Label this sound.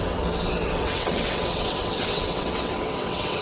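room tone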